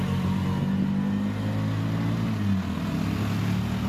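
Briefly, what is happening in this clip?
Bus engine running under way, heard from inside the bus.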